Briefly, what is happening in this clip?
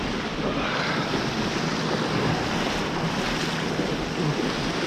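Small waves washing up a sandy beach and water splashing around wading feet, with wind buffeting the microphone.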